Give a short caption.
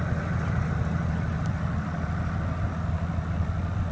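1977 Chevrolet Monte Carlo's mild 350 V8, bored .060 over, idling steadily. The sound is low-pitched and even, with no revving.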